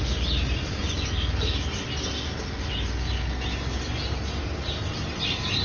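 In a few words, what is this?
birds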